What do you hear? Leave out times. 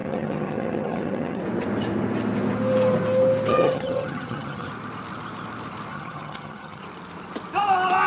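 Low rumble of a bus.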